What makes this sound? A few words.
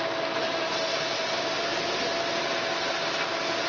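drilling machine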